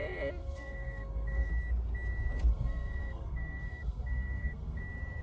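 A car's reversing beeper sounding evenly spaced, high, steady beeps, about one and a half a second, as the car is backed into a parking space, over a low engine rumble.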